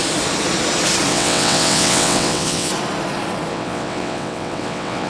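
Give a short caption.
Oxy-fuel cutting torch flame hissing steadily while it is set to a neutral flame and heats an aluminum bar.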